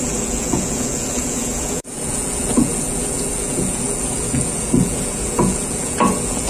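Pot of apricot jam boiling and foaming, a steady hiss with scattered soft pops and clicks.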